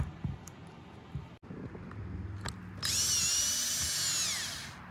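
Handling clicks, then a cordless drill/driver running in a steady high whine for about two seconds, which drops in pitch as the motor slows and stops. It is driving screws into the battery housing.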